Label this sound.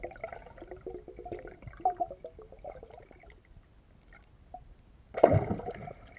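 underwater water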